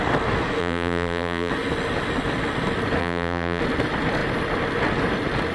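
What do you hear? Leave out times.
Wind and tyre-on-road noise picked up by a camera on a moving road bicycle.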